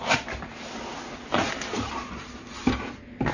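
Cardboard laptop box being opened by hand: the lid lifting and scraping against the box sides, with a few short scrapes and taps of cardboard.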